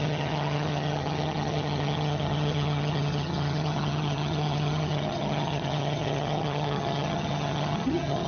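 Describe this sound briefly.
Toyota Fortuner turbo-diesel engine revved hard in a burnout, with the rear tyre spinning and squealing on the paving.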